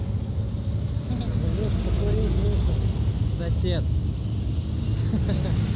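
Road traffic passing close by: cars driving past with a steady rumble of engines and tyres, growing louder about one and a half seconds in.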